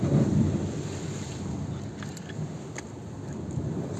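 Wind rumbling on the phone's microphone over the steady wash of the sea, gustiest in the first second.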